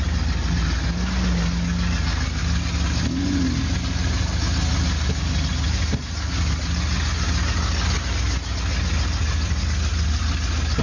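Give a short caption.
An off-road 4x4's engine running steadily at crawling speed, heard from inside the cab, with a few brief knocks as the truck works along a rough trail.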